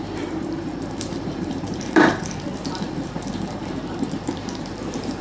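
Okra frying in hot oil in a pan, a steady sizzle, with one sharp knock about two seconds in.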